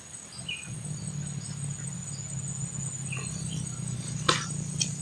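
Insects chirring steadily at a high pitch in grassy wetland, over a low steady rumble, with a single sharp click about four and a half seconds in.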